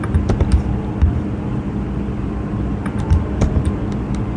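Computer keyboard keystrokes, a few scattered clicks at irregular intervals, over a low steady hum.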